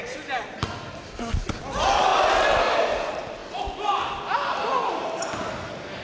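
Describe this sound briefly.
A basketball dribbled on a gym floor in repeated bounces, with sneakers squeaking in short chirps as players cut and move.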